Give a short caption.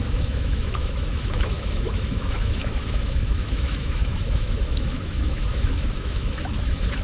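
Wind buffeting the microphone: a steady low rumble that swells in gusts several times.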